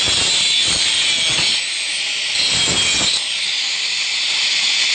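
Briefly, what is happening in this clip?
Handheld angle grinder with a cutoff disc running with a steady high whine while it cuts square steel tubing. The disc bites into the metal in repeated short spells, heard as rougher grinding that comes and goes over the whine.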